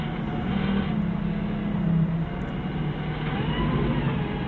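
Forklift engine running steadily as the machine drives and turns, its note lifting slightly for a moment about two seconds in before settling back.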